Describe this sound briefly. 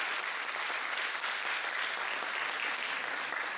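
Audience applauding steadily after a dance number.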